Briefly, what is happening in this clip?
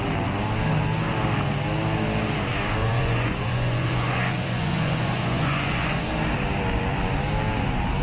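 Stihl two-stroke trimmer running at high revs, its engine pitch rising and dipping as it cuts along the fence line.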